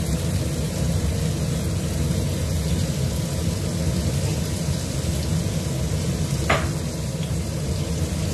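Dried anchovies (ikan bilis) sizzling steadily in hot oil in a stainless steel wok, with one brief sharp click about six and a half seconds in.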